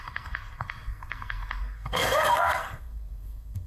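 A string of light, irregular clicks, then about two seconds in a short, loud burst from a person's voice.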